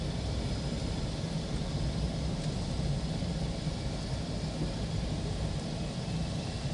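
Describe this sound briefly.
Aircraft engines running steadily during taxiing: an even low rumble with a faint high whine on top.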